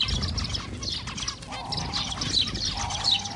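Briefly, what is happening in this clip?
A flock of zebra finches chirping busily at a feeding tray, many short high calls overlapping without a break.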